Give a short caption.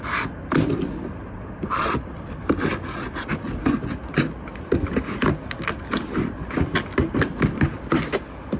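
Cardboard box packaging being handled while unpacking: an irregular run of short scrapes, rustles and knocks.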